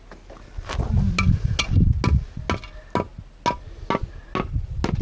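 Repeated blows of a short-handled hand tool striking something hard on the ground: sharp, ringing knocks about two a second, starting about a second in.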